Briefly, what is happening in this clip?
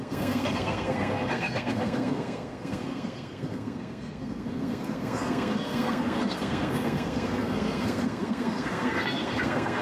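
Double-stack intermodal freight train cars rolling past steadily, with wheels clicking over the rail joints and a brief high wheel squeal now and then.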